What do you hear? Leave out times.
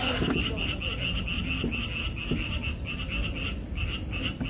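An animal call.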